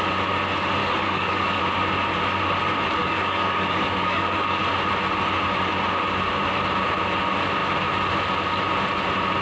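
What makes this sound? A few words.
motor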